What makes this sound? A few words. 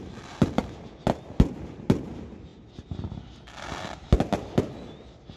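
firecrackers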